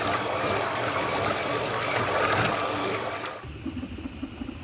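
A 3D-printed, water-cooled RC outboard motor, driven by a 540-size brushed electric motor through 2:1 gearing, running at speed with its propeller churning water in a bucket: steady rushing water with a faint motor whine. It cuts off abruptly about three and a half seconds in.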